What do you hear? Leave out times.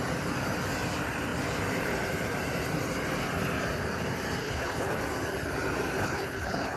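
Bottled-gas flame torch burning with a loud, steady rushing noise as it singes the bristles off a slaughtered pig's carcass.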